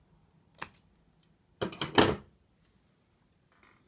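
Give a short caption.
Light clicks and knocks of a spring-loaded fiber optic stripping tool and hands working on a tabletop.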